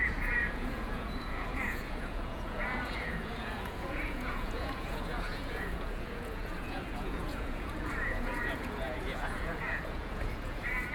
Shanghai Railway Station - In the train station plaza
In the train station plaza, Store ads sound, Traffic Sound, The crowd, Binaural recording, Zoom H6+ Soundman OKM II
Shanghai, China, 23 November 2013